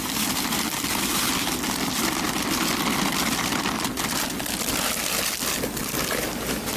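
Plastic bag of dry feeder groundbait crinkling as it is handled and tipped, the feed pouring out into a plastic bucket; the crackling is busiest through the middle and eases off near the end.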